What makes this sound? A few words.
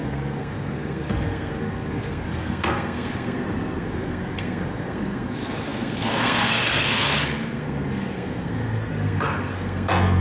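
espresso machine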